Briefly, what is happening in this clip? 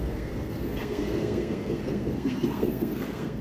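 Double-stack intermodal freight train rolling past close by: a loud, steady rumble of wheels on rail with scattered clicks and a thin, faint squeal.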